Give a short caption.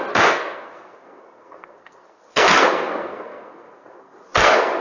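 Air bomb battery firework firing shot after shot.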